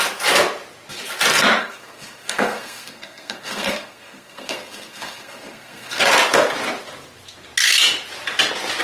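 A blade slitting packing tape and scraping along a cardboard mailer in several short strokes, then a sudden louder rip about seven and a half seconds in as the taped cardboard is torn open.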